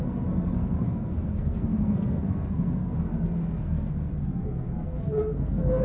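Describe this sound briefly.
Volvo Citybus double-decker running.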